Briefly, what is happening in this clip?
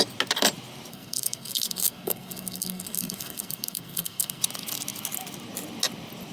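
Painted steel horn parts handled on a wooden bench.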